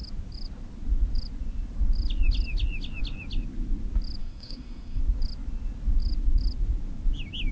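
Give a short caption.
Outdoor wildlife ambience fading in.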